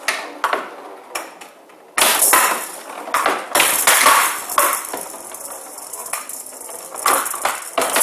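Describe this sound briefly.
Showdown rally: the ball rattles from the metal pellets inside it as it rolls across the wooden table, with sharp knocks as the bats strike it and it hits the side walls.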